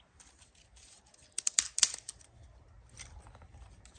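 Dry mesquite kindling snapping and crackling: a quick cluster of sharp cracks about one and a half seconds in, then a few fainter ones.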